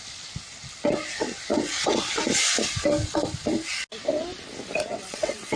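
Steel ladle stirring and scraping onions and tomatoes frying in a metal pan, the vegetables sizzling. The stirring strokes start about a second in.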